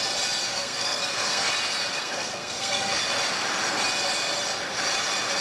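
Steady industrial machinery noise in a boatbuilding shop: a continuous loud whir and hiss carrying several steady tones, with no break or change.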